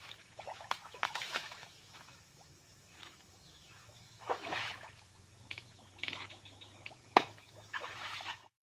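Feet wading through shallow, muddy stream water: irregular sloshing and splashing steps, with one sharper, louder splash near the end before the sound cuts off.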